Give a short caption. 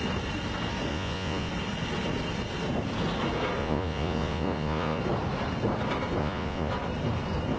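Steam locomotive #58 running, heard from inside its cab: a steady rumble and rattle, with wheels clicking over the rail joints.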